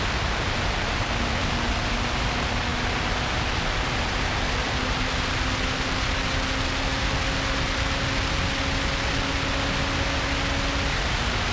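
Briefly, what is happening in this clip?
Lotus sports car at speed on track: a loud, steady rush of wind and road noise covers a faint engine note.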